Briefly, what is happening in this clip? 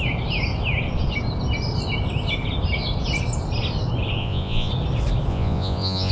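Birds chirping and singing, many quick calls overlapping, over a steady low outdoor rumble.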